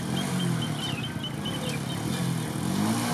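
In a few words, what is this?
vehicle engine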